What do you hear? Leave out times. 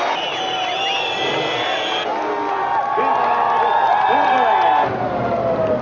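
Formula 1 car engines running and passing, their pitch sweeping up and down, in a run of cut-together archive clips with crowd noise and voices.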